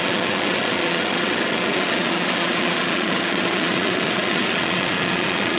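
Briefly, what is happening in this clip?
Wood-Mizer LT70 band sawmill running steadily, its engine and band blade sawing boards off a sycamore log.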